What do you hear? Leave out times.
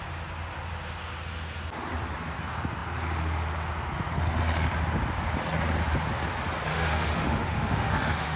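Interstate traffic passing.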